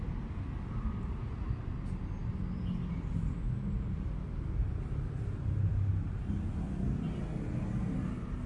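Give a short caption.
Steady city road traffic: cars and other vehicles running past with a constant low rumble.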